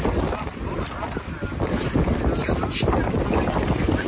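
Wind buffeting the microphone: a steady low rumble, with faint indistinct voices behind it.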